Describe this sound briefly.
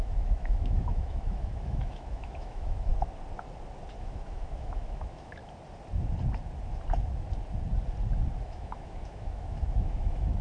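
Small wooden canoe moving on open water.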